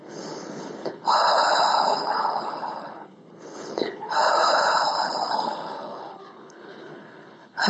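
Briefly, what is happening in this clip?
A woman breathing slowly and deeply close to a clip-on microphone.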